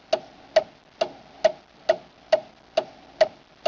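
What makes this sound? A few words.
clock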